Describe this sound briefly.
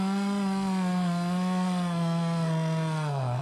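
Small two-stroke chainsaw cutting through a beech trunk at full throttle, its engine note sagging and recovering under load.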